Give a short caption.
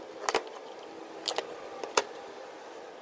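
Clicks and knocks of hand tools and the plastic stock parts of an airsoft KRISS Vector gun being handled during disassembly. The sounds are scattered through most of the stretch.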